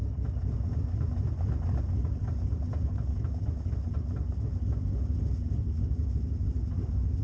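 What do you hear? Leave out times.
Dirt late model race car's V8 engine running at low speed, a steady deep rumble heard from inside the cockpit.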